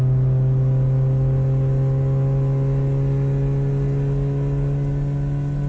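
Car engine running at a steady cruise, a low, even drone that slowly gets quieter.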